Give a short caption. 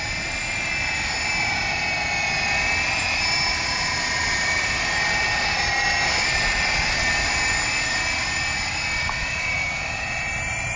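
Radio-controlled coaxial helicopter running, its motors and rotors giving a high whine that wavers up and down in pitch with the throttle.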